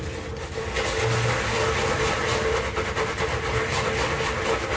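Semogue shaving brush scrubbing lather of tallow shaving soap on a face, a soft wet scratchy swishing of bristles on stubble, getting louder about a second in.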